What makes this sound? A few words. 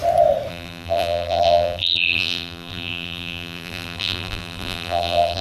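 dove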